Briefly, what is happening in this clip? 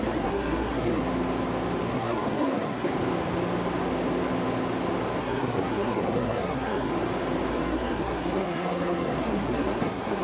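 BART train standing at the platform with a pulsing low hum.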